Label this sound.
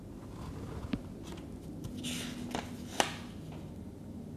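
mouth clicks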